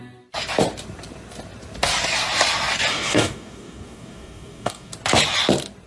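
Scattered sharp knocks and short scraping rustles: a puppy's clear plastic cone collar bumping and sliding on a tiled floor.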